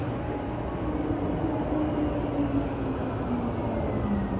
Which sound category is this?
Sound effects > Vehicles